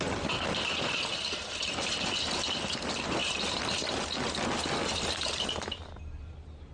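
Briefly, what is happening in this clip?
Lump charcoal poured from a bag into a kettle grill's metal bowl: a dense rattling clatter of lumps tumbling onto each other and the bowl.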